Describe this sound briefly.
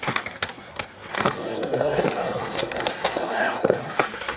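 Skateboard rolling on concrete ramps, with a number of sharp clacks and slaps of the deck and wheels hitting the ground scattered through.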